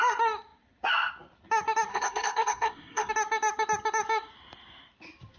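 A baby squeals twice in quick succession, then babbles a fast, even string of repeated high-pitched syllables for about three seconds, with one short break.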